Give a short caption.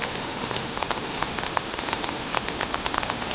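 Steady rain falling, with many small sharp ticks of drops landing close by.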